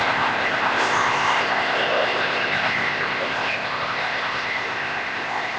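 Double-stack container freight train rolling past at a steady speed: a continuous rumble and rattle of wheels on the rails and of the cars.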